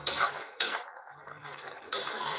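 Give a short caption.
A slotted steel spoon scraping and clinking against a steel kadhai as wet leafy greens are stirred, over a steady sizzle of the greens cooking in their released water. Stirring comes in clusters of quick scrapes and clinks.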